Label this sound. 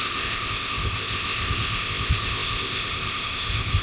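boiling pot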